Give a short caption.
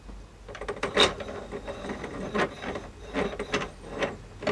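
Irregular metallic clicks and clinks, some with a short ring, as metal parts on a homemade drill press head are worked by hand.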